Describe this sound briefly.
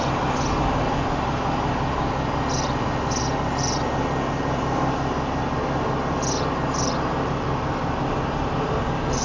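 Diesel railcar running, heard from on board: a steady low engine drone with rail noise.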